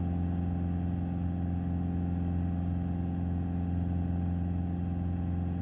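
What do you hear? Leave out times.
Cessna 172SP's four-cylinder Lycoming IO-360 engine and propeller running steadily at cruise power, a constant droning hum heard inside the cockpit with airflow noise over it.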